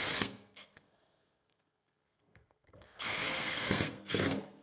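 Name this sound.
drill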